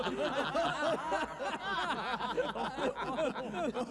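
A crowd of men laughing derisively together, many voices chuckling and snickering over one another.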